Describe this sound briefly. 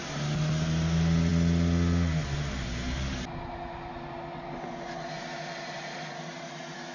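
Vacuum motor of a plate seeder running steadily with a hum and a rushing hiss.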